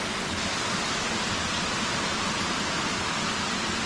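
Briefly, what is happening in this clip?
Creek water rushing and splashing over sandstone ledges and small cascades at the top of a waterfall.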